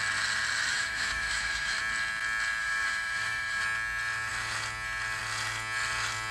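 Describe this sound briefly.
Powertec TR-758 cordless beard trimmer running with a steady buzzing hum.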